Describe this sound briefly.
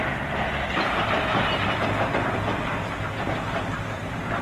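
Heavy machinery working at a rubble-crushing site: a steady mechanical rumble with clatter and hiss.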